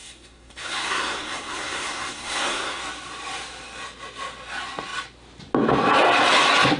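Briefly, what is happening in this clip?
Stanley Bailey No. 4 hand plane cutting across a white oak tabletop, shaving down the ridges where cupped boards were re-glued. A run of planing strokes of uneven length, a few long and loud, others quieter.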